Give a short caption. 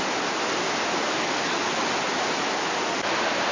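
The Rhine Falls' whitewater pouring over and around the rocks: a loud, steady rush of falling water.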